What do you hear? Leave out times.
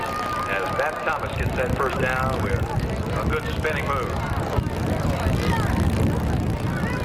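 Overlapping voices of spectators chatting near a camcorder's built-in microphone, no single voice clear.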